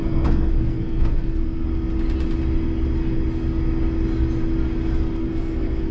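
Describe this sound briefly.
IMC Hess Lightram 19 DC electric trolleybus driving through city streets, heard from the driver's cab: a steady electric hum over road and body noise, with occasional short knocks and rattles.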